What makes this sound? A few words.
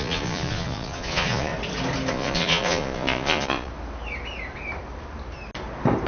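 water tap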